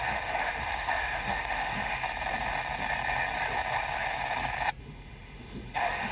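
Railroad scanner radio hissing with open-squelch static, which cuts off about four and a half seconds in, comes back a second later and cuts off again. Under it, a low steady rumble from the loaded coal train's hopper cars rolling slowly past.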